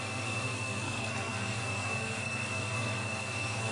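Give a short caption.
Camera drone's motors and propellers whining steadily in a hover, heard from the drone's own onboard microphone.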